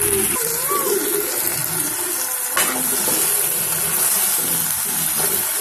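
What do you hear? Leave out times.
Chicken curry sizzling in an aluminium pot.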